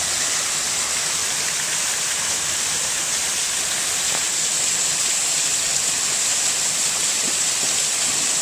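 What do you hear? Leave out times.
Small waterfall cascading down a rock face and spilling over a concrete weir into a pool: a steady rush of falling water.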